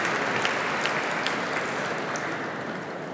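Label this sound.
applause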